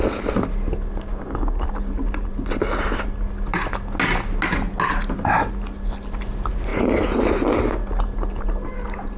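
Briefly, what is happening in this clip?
Two people slurping and chewing instant noodles.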